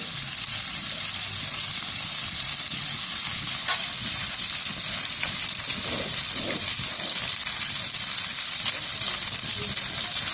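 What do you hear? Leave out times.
Batter with small freshwater shrimp frying in hot oil in a nonstick pan, sizzling steadily.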